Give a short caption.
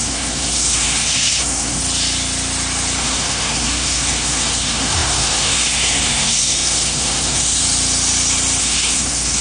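Pressure washer jet hissing as it blasts algae and grime off a plastic pool skimmer basket, the spray changing slightly as the wand moves over the mesh. A steady hum from the machine runs underneath.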